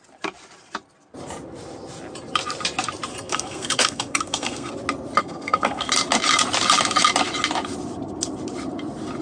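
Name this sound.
nail gun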